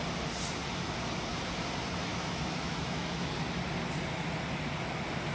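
Steady rushing noise with a low hum underneath, unchanging in level.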